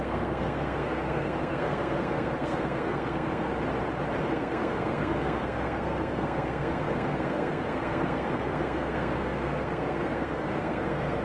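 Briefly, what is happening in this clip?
Steady cabin noise of a jet airliner in cruise: an even drone of engines and airflow.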